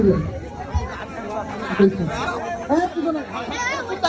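Several men's voices talking at once in a walking crowd, overlapping chatter without a pause.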